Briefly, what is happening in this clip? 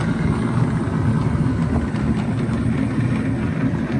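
On30 scale 4-4-0 model steam locomotive running along the track.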